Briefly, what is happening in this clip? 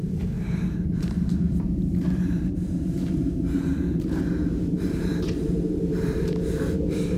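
A low, steady rumbling drone that slowly swells, with short breaths or gasps and scattered faint clicks over it.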